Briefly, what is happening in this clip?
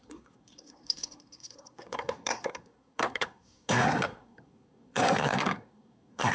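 Countertop blender run in five short pulses that grow longer, chopping apple chunks and kale into juice. A few light clicks and taps come before the first pulse.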